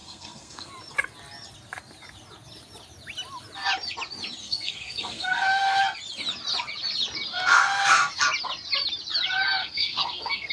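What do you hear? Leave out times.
A feeding poultry flock calling: a steady run of high, falling peeps from young poultry, with lower clucking calls among them.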